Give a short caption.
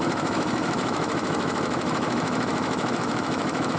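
Small Robin single-cylinder gasoline engine running steadily just after a recoil start, running well after its repair.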